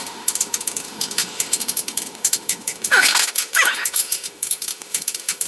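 Light metallic clicking and ticking of a socket and torque wrench working the main cap bolts of an LS 5.3 V8 block, like a ratchet being cycled. About three and three and a half seconds in come two short falling squeals.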